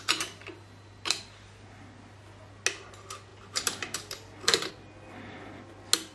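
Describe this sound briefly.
Irregular metallic clicks and knocks as the metal parts of a milling machine power feed unit are handled and fitted, over a steady low hum.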